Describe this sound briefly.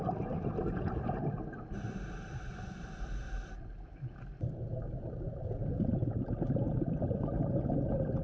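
Underwater sound from scuba diving: regulator exhaust bubbles gurgling and rumbling in surges, with two short hisses of breath drawn through the regulator.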